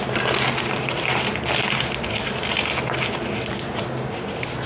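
Sheet of paper crinkling and rustling in irregular crackles as hands fold it around a small bundle; it thins out near the end.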